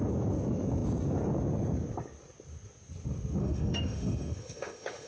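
Cooking noise at a frying pan: green onions tipped into a pan of sautéing onions and stirred with a wooden spoon. A low rustling noise runs for about two seconds, returns briefly around three and a half seconds in, and is joined by several light clinks and knocks of utensils.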